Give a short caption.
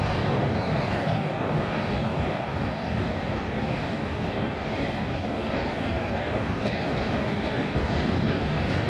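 Freight train of covered hopper cars rolling steadily past, steel wheels running on the rails with occasional clicks over the joints.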